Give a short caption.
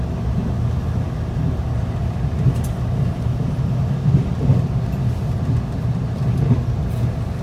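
Steady low rumble of a TEMU2000 Puyuma tilting electric train running at speed, heard from inside the passenger car, with a few faint clicks.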